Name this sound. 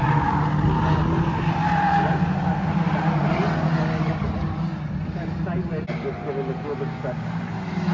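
race cars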